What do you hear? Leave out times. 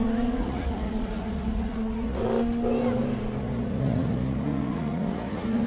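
Rally car engine revving hard.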